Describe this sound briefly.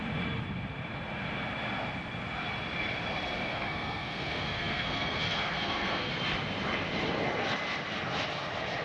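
Jet airliner engines running on the runway.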